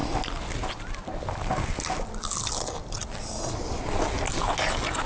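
Close-up eating sounds: a person biting and chewing food held in the hand, with a few sharp crunchy clicks.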